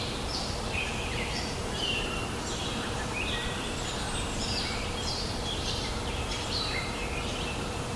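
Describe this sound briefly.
Small birds chirping and twittering throughout, many short high calls one after another, over a faint steady hum.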